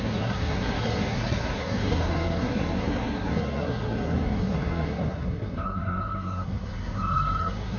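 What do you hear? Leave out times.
Snow-clearing vehicle's engine running under load.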